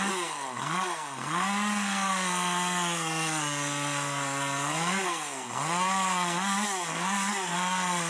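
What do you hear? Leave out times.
Two-stroke petrol chainsaw carving into wood.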